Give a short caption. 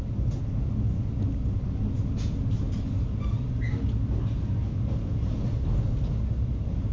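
Steady low rumble of an executive-class passenger train coach running along the track, heard from inside the coach.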